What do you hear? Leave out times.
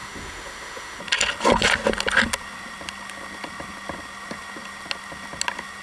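Handling noise from an angler in a kayak cranking a baitcasting reel: irregular light clicks and taps over a faint steady hum.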